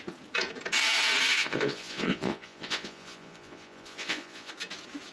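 Hand tools working on metal under a car: scattered clicks and knocks of a wrench against bolts and brackets, with a short scraping rustle about a second in, then only faint ticks.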